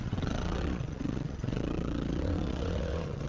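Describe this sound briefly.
Small off-road vehicle engine running and revving up and down unevenly.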